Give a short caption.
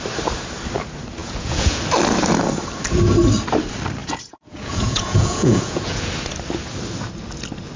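Mouth sounds of a person sipping and tasting red wine.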